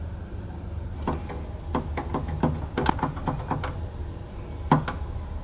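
Plastic push button on a Linky electricity meter being pressed to scroll its display: a quick run of about ten sharp clicks, then two single clicks about a second apart near the end.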